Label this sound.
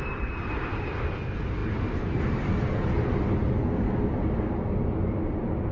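engine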